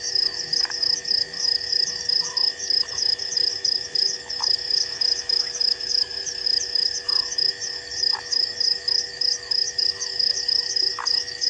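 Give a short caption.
Night chorus of insects and frogs.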